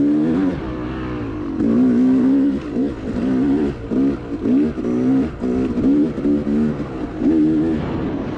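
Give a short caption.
Yamaha YZ250X two-stroke dirt bike engine revving up and dropping back again and again as the throttle is worked.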